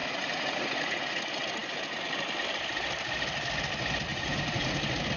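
Boeing Stearman biplane's radial engine running steadily in flight, mixed with a loud, even rush of air over a microphone on the aircraft.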